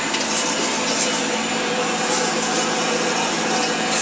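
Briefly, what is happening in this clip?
A steady whirring, rushing noise of a small machine running, with a few faint light clicks.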